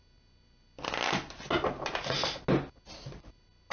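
A deck of tarot cards being shuffled by hand. The shuffle starts about a second in: a dense rustle of cards with a couple of sharp snaps, then a briefer, softer patch of card noise.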